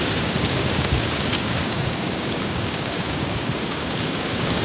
Sound effects > Natural elements and explosions
250830 Gergueil Leafs in wind
Subject : Leafs blowing in the wind. Date YMD : 2025 August 30 around 12h10 Location : Gergueil 21410 Bourgogne-Franche-Comté Côte-d'Or France. Sennheiser MKE600 with stock windcover. P48, no filter. A manfroto monopod was used. Weather : A little windy more than the wind-cover could handle. But hopefully I was in between trees enough. Processing : Trimmed and normalised in Audacity.
wind, gergueil, rural, AV2, August, FR-AV2, leaf, MKE600, country-side, 2025, day, MKE-600, field-recording, Tascam, nature